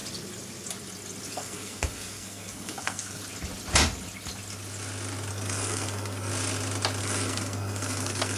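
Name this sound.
washing machine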